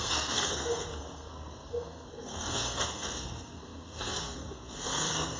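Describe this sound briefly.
Shredded newspaper strips rustling and crackling in uneven bursts as a kitten burrows and rolls in the pile, with short quieter gaps between the bursts.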